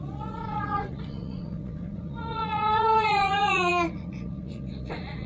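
Baby crying: a short cry near the start, then a louder, longer cry of about two seconds that falls in pitch.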